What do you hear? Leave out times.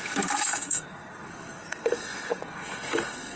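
Shards of broken sheet glass clinking and tinkling as they are cleared off a wooden board.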